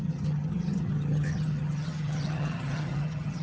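A steady low engine-like hum, with a few faint chirps above it.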